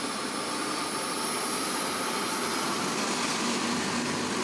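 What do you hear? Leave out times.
MQ-9 Reaper's turboprop engine running steadily.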